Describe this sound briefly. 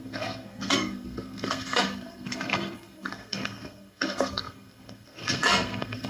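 Fingers handling shallots and garlic cloves in a small stainless steel bowl.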